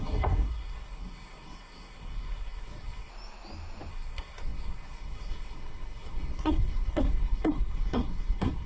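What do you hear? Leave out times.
Heavy wooden mallet pounding a timber rail, wood on wood.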